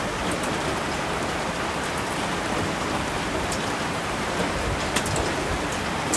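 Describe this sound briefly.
Steady rain falling: an even hiss with scattered sharp drop hits.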